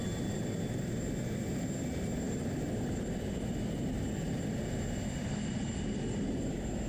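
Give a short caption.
Loud, steady rotor and turboshaft engine noise of MH-53E Sea Dragon heavy helicopters running on a flight deck.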